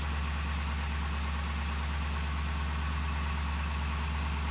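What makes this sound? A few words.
truck engine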